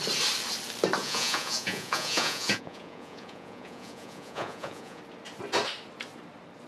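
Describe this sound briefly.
Egg fried rice sizzling hard in a wok over a high gas flame, with the metal ladle repeatedly scraping and clanking against the wok as the rice is stirred and tossed.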